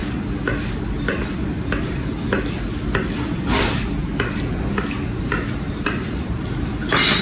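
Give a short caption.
Chef's knife cutting a fish fillet into cubes on a plastic cutting board.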